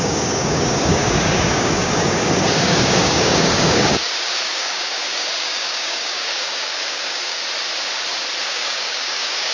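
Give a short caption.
Heavy typhoon surf breaking on the coast, a steady roar of waves and spray.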